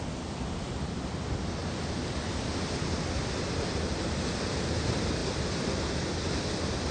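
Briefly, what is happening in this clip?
Grotto Falls in spring flood, heavy with muddy snowmelt, plunging through a narrow rock slot into a churning pool.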